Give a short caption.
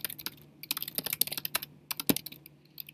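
Typing on a computer keyboard: quick runs of key clicks, broken now and then by short pauses.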